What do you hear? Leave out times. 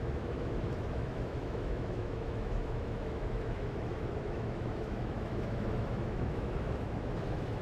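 Steady low rumble of wind and moving river water.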